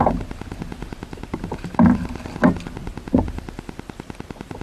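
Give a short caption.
Steady fast ticking buzz of wireless-microphone interference, with a few knocks over it.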